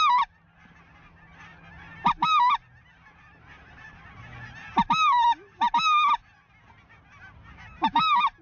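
Goose call blown close by, in short runs of two or three loud honks every couple of seconds, some notes breaking from a low moan up into a high honk. Between the runs the faint calling of the circling flock can be heard.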